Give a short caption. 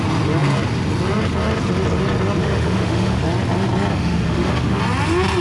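Drift cars' high-power engines revving hard in a tandem drift, the pitch swinging up and down again and again as the drivers work the throttle through the slide. Tyres squeal and skid underneath.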